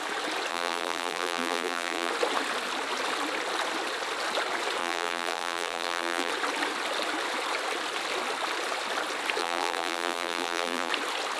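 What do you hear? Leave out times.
Small rocky stream running over stones and little cascades, a steady rushing babble.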